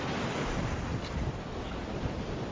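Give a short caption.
Ocean surf washing in the shallows of a sandy beach, with wind buffeting the microphone.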